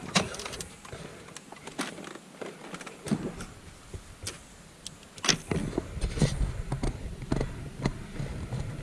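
Camera handling noise: a series of clicks and knocks as the camera is carried about, with wind buffeting the microphone from about halfway through.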